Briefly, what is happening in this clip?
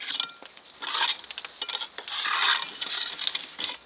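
Long metal poker scraping across the brick floor of a wood-fired cob oven and clinking against brick and burning logs as the fire is pushed aside.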